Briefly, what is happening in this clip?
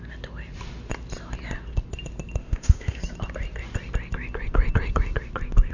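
A person whispering continuously.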